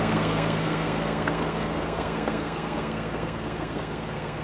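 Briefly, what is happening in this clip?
Allis-Chalmers D17 tractor's four-cylinder engine running at a steady speed while plowing snow, growing gradually fainter.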